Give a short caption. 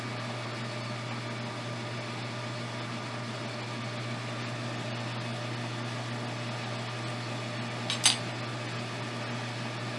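Metal lathe running with a tool-steel shaft spinning in the chuck: a steady machine hum from the motor and gearing.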